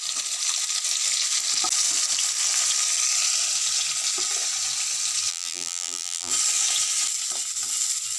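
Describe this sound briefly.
Pieces of katla fish, rubbed with salt and turmeric, sizzling loudly as they fry in hot oil in a wok, with short knocks and scrapes of a metal spatula turning them.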